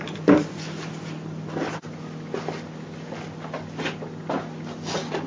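Workshop handling noises: a sharp knock about half a second in, then scattered light knocks and shuffles as a person moves about and handles objects such as a wooden board, over a steady low hum.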